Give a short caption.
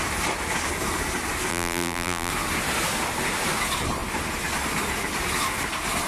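Renfe passenger train running through the station at speed right beside the platform.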